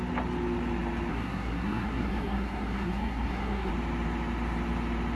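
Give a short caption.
JCB 3DX backhoe loader's Kirloskar diesel engine running steadily while the backhoe digs hard red soil.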